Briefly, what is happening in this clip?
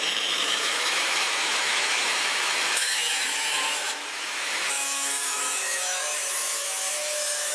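Angle grinder cutting into the rusty sheet steel at the bottom of a car door frame.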